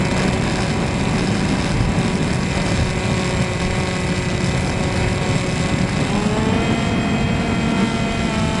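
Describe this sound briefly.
Motor and propeller of a radio-controlled model plane, heard from a camera on board, with a steady whine over a rush of wind.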